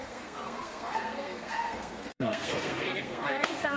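Chatter of many voices, cut off abruptly a little over two seconds in, then a single voice speaking close up.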